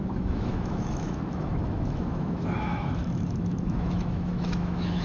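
Steady rushing of water past a moving kayak's hull mixed with wind noise on the microphone, under a steady low hum.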